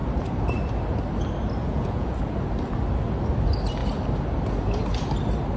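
A few sharp knocks of tennis balls bouncing and being hit on a hard court, mostly about three and a half and four and a half seconds in, over a steady low rumble of outdoor background noise.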